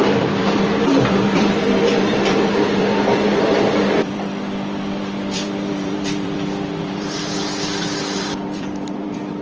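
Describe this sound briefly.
Running noise inside a Thai sleeper train carriage.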